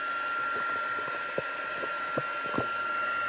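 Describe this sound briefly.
Handheld craft heat tool running steadily, its fan blowing with a constant high whine, drying a wet inked and watered card panel.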